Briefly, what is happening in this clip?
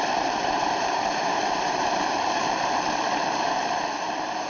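The GR-5, a homemade twin-spool turboshaft gas turbine built around a turbocharger, is running with its propeller spinning: a loud, steady rush of air with a jet-like whine.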